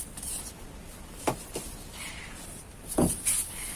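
Fabric and tailor's tools being handled on a cutting table: soft rustling of the cloth and measuring tape, a light click about one and a half seconds in, and a sharper knock a little after three seconds in as a wooden ruler is laid down on the fabric.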